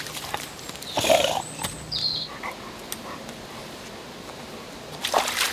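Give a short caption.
A boxer dog splashing and wading in a shallow, fast-flowing brook, over the steady trickle of the water.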